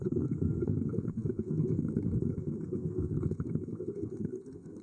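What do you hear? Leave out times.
Underwater bubbling of a scuba diver's exhaled breath from the regulator.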